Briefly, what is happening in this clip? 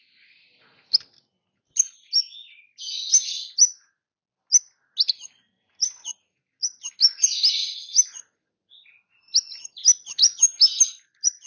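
Kemade songbird calling: a rapid string of sharp, high 'cit' chirps mixed with short buzzy twittering phrases, with brief pauses between bursts.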